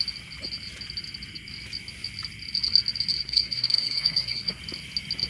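Night insect chorus: crickets chirping in a fast, steady pulsing trill over a second steady insect drone, with a few faint knocks of handling.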